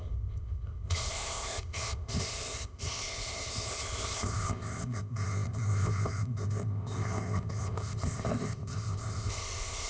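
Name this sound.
aerosol can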